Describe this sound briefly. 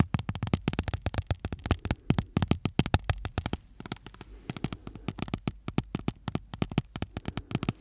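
Shards of broken glass handled close to the microphones.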